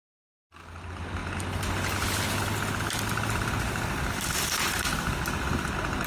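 Engine noise from a tree-felling job starts about half a second in and runs steadily, with a few sharp knocks midway. Near the end a chainsaw is revved high for a moment, then its pitch falls as the throttle is let off.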